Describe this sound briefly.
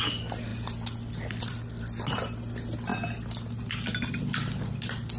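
Close-up eating sounds from fried chicken eaten by hand: scattered sharp clicks and crackles as the crispy skin is torn and chewed, with light taps and clinks against a plate, over a steady low hum.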